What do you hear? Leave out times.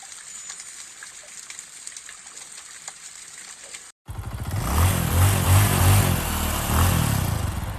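Steady hiss of water from a small waterfall falling into a pool.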